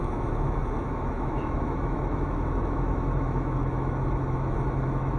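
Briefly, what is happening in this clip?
A car's engine and tyre noise, heard from inside the cabin, as it drives steadily along a rough dirt track.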